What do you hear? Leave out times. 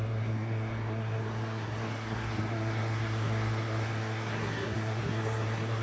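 Fire-truck diesel engines running steadily on the flight line.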